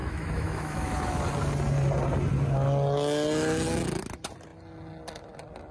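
2007 Volkswagen Jetta 2.5's inline five-cylinder, with a catless straight-pipe exhaust, accelerating hard at full throttle, its pitch climbing. About four seconds in, the sound drops abruptly and a string of sharp pops and crackles from the exhaust follows over a quieter engine note.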